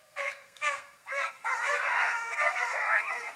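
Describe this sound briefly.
A pack of hunting hounds giving tongue as they run a trail.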